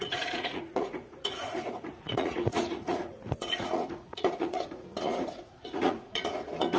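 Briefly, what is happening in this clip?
Long steel spatula scraping and clinking against the sides and bottom of an aluminium pot as fried prawns are stirred through thick curry masala, in quick irregular strokes.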